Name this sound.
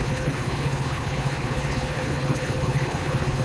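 train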